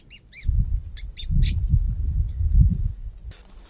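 Squirrel giving short, high-pitched chirps, three quick ones at the start and three more about a second in, over a low, uneven rumble.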